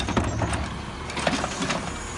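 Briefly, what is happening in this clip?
Garbage truck's automated side-loader arm cycling recycling carts: the diesel engine runs steadily under hydraulic load.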